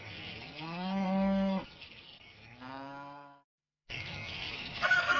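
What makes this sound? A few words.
animal calls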